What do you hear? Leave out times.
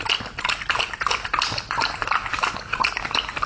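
A dog lapping and slurping a thick kibble-and-oatmeal mush from a glass mug.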